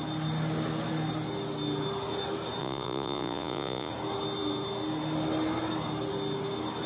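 Hoover Tempo upright vacuum cleaner running on carpet as it is pushed back and forth, a steady motor drone with a faint high whine that swells a little every couple of seconds with the strokes.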